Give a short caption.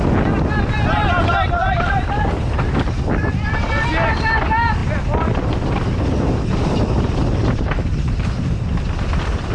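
Wind rushing over a chest-mounted action camera's microphone as a mountain bike descends a dirt trail at race speed, with the bike rattling over the ground.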